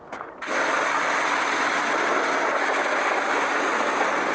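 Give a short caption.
Pressure washer running and spraying a jet of water onto a bicycle and the gravel around it, a steady loud hiss.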